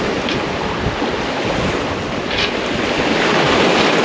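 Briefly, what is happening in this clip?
Sea water rushing and splashing past a sailing catamaran underway, with wind buffeting the microphone.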